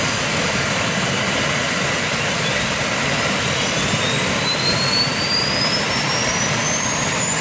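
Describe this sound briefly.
Eurocopter EC135 trauma helicopter running on the ground with its rotor turning as its turbines wind up before take-off: steady turbine and rotor noise.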